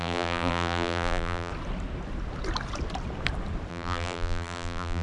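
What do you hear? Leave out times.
Kayak paddle strokes: water splashing and dripping off the paddle blades in short irregular splashes, over a steady low wind rumble on the microphone.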